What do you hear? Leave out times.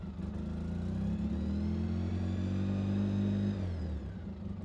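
A 2008 Polaris RZR 800 engine idles steadily, with about nine short throttle blips.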